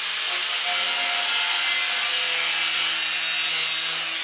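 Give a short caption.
Angle grinder with a cutoff wheel cutting through the steel bars of a 1933–34 Ford truck grille shell: a steady, harsh grinding over the motor's whine.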